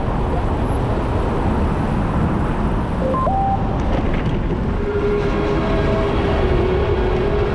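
Wind rumbling over an action camera's microphone on a moving bicycle, mixed with the noise of city traffic in the adjacent lane. From about halfway through, steady engine tones join in as a box truck draws alongside.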